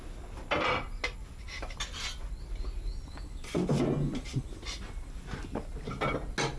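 A few light clinks and knocks, three short clusters spread a few seconds apart over a low steady background.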